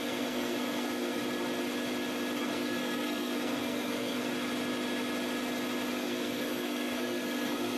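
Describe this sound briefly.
Vutek UV-curable flatbed printer running as it prints on a rigid sign board: a loud, steady machine drone with a constant hum under it.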